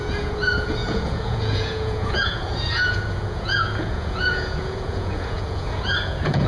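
Short, high chirping calls repeating about once or twice a second, an animal or bird calling, over a faint steady hum. Near the end a few loud knocks or clatters break in.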